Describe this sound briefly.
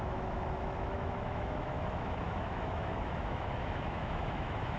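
Camaro SS V8 at full throttle in a roll race, heard from inside the cabin.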